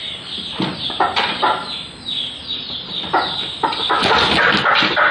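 Parrot-nose aseel chickens clucking in short, scattered calls, with a louder flurry of clucks and wing flapping near the end.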